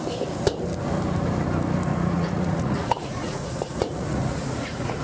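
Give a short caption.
Vegetables and noodles sizzling in a large iron wok while a long-handled metal ladle stirs and scrapes them, with frequent sharp clanks of the ladle against the wok.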